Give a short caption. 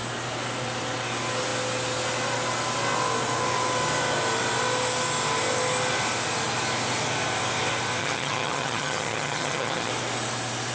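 Sawmill machinery running steadily: a Wood-Mizer LT50 portable band sawmill and a Morgan board edger, with a constant low motor hum under a hiss of cutting.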